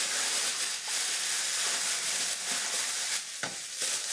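Steady loud hiss, with a faint click or two about three and a half seconds in.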